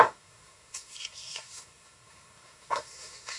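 Sheets of printed paper being lifted and slid off a pile, giving soft rustles about half a second in and a louder crackle of paper near the end.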